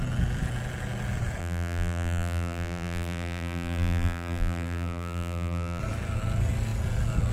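MN86KS RC crawler's small electric motor and drivetrain running as it crawls over grass and leaves: a steady low drone with a faint whine that rises and falls in pitch.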